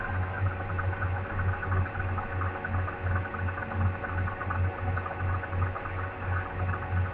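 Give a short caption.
A steady low mechanical hum with a fast, even pulse in it, with a light crackle above it.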